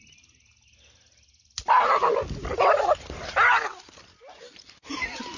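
A dog yelping in pain three times in quick succession, starting about one and a half seconds in, after getting a shock from an electrified fence gate. Near the end a donkey begins to bray.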